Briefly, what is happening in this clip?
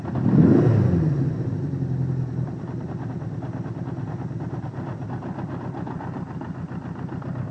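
Honda CB550's air-cooled inline-four engine idling, with four throttle blips that rise and fall in pitch.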